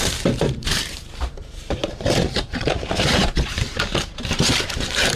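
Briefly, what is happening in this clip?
A cardboard Bowman Mega Box of trading cards being torn open by hand and its wrapped packs pulled out: irregular tearing and crinkling.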